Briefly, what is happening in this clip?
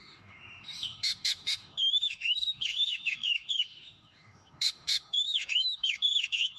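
Oriental magpie-robin singing.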